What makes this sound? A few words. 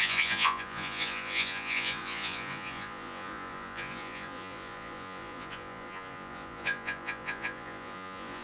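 whisk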